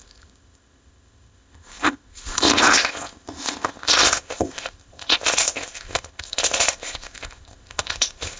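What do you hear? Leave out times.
Glossy slime being poked, squeezed and kneaded by hand: wet squelching with irregular runs of sharp crackling clicks and pops.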